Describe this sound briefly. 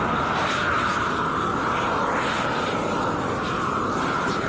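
Propane weed-burner torch on a long wand firing.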